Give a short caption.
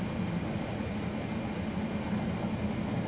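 Cummins ISL9 diesel engine of a 2012 NABI 40-SFW transit bus running steadily, heard from inside the bus as a constant low drone under road noise.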